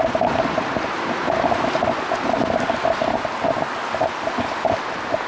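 Steady rain falling, with close water drops plopping irregularly several times a second.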